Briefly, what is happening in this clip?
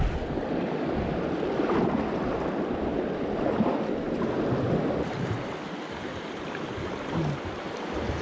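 Shallow river water rushing over rocks, with a kayak paddle dipping and splashing and occasional knocks against the hull.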